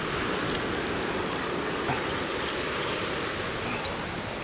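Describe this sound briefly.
Spinning reel on a surfcasting rod cranked steadily to wind in a hooked fish, a continuous rough noise.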